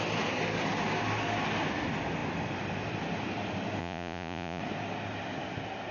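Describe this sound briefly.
JR Shikoku 2700 series diesel multiple unit departing a station.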